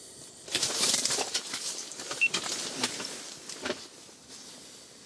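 Handling noise from an ice angler jigging a lure: rustling of his jacket with clicks from the rod and reel, busiest for about three seconds and then dying down.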